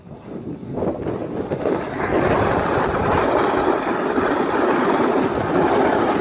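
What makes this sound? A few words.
snowboard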